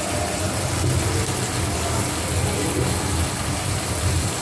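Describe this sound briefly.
Onion and poppy-seed paste (piyaj posto) sizzling softly and steadily in a steel kadai over a gas flame as its last water cooks off.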